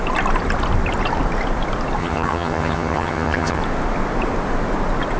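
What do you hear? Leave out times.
Lake water gently lapping and trickling, with many small irregular drips and splashes.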